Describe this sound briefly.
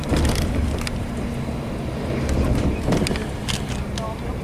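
Cabin noise of a coach bus on the move: a steady engine drone and low road rumble, with frequent short knocks and rattles.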